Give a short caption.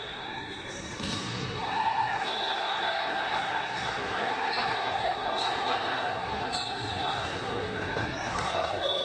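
Indoor volleyball rally in a large, echoing gym: the ball is struck and bounces, shoes squeak repeatedly in short high chirps on the hardwood court, and players shout to one another.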